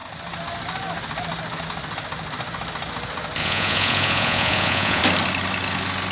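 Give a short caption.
Tractor diesel engines idle with a steady low note.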